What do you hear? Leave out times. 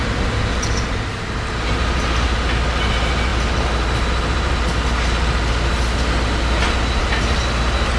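Steam locomotive No. 630 backing its tender slowly up to a passenger car, with a steady rumble and hiss from the engine.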